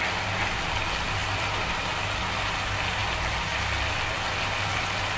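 Tomato sabzi simmering in a frying pan on a gas stove: a steady, even sizzle, with a faint low hum underneath.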